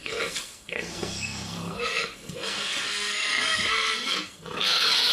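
Pigs squealing and grunting in their pens, excited as their feed is brought. A long squeal runs through the middle, and a louder one comes near the end.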